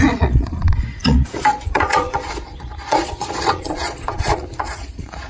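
Scattered clicks, knocks and scraping from handling a push mower's small engine as gas is added from a plastic gas can and the primer bulb is pushed; the engine is not running.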